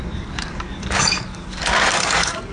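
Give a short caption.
A hex driver working a small screw into an RC go-kart's steering linkage, with a few faint ticks.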